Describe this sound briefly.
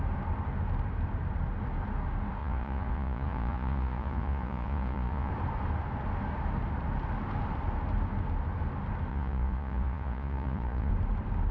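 A car driving.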